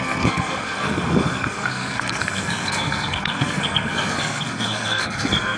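Outdoor ambience in an olive grove: footsteps on dry leaf litter in the first half, a sharp click about three seconds in, and small birds chirping in quick runs of short high notes in the second half.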